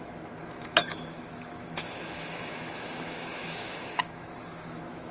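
A hand-held water spray, likely a hose nozzle, hissing in one steady burst of about two seconds while fish is cleaned, opened and shut with sharp clicks. A click comes a second earlier, and a steady low hum runs underneath.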